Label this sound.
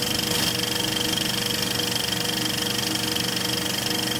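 film projector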